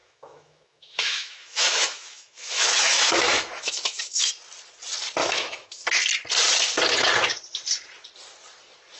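Rustling and crackling of a plastic shopping bag and a tinsel garland with ornaments being handled right beside a Ring doorbell camera's microphone. It comes in a run of loud noisy bursts lasting several seconds and dies away near the end.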